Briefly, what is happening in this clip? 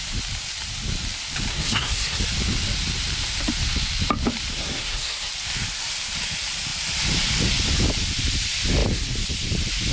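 Pork chops and rice frying on a Blackstone flat-top griddle, with a continuous sizzle.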